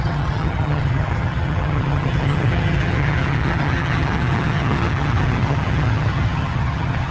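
Steady low vehicle rumble with road noise, which swells for a few seconds around the middle and then eases back.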